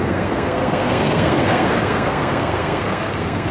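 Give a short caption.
Sea waves breaking on the shore over a constant wash of surf.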